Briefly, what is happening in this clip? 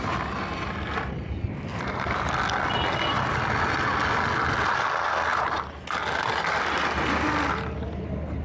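Plastic wheels of a toy police jeep rolling and rattling over a rough concrete wall top as it is pushed by hand. The rattle comes in several spells that stop and start.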